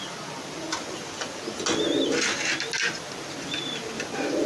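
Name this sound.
dove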